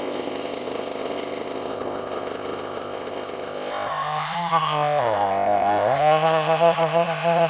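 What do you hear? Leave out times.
Ported Stihl 026 two-stroke chainsaw with a 28-inch bar cutting through a big white oak log.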